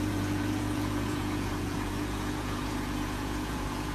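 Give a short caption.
Steady low hum of reef aquarium pumps and equipment, with a faint hiss over it.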